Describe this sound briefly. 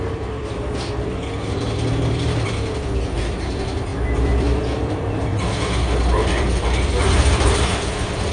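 Inside a city transit bus on the move: a low engine and drivetrain rumble with a whine that rises and falls as the bus speeds up and slows, and occasional knocks and rattles from the body.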